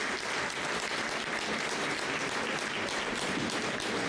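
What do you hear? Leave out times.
Crowd applauding steadily, a dense patter of many hands clapping without a break.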